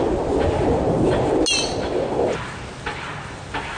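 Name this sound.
golf club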